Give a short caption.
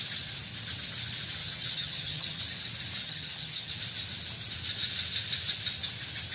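Steady outdoor ambience of a high, even insect chorus, with a finer pulsing buzz just below it and a faint low rumble underneath.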